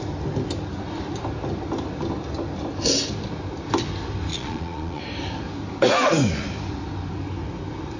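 Small clicks of hands handling the plastic parts of a headlight assembly over a steady low hum. About six seconds in comes one loud, short throat sound that falls steeply in pitch.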